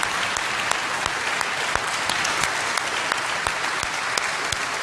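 Congregation applauding: a steady wash of many hands clapping, with one close pair of hands clapping sharply and evenly about three times a second over it.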